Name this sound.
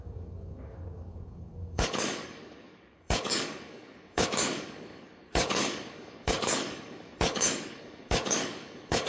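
rifle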